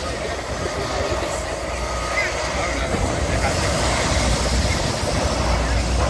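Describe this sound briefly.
Surf breaking and wind on the microphone.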